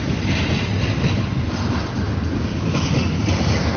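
Double-stack container train's well cars rolling past close by: a loud, steady rumble of steel wheels on the rail, broken by scattered clacks.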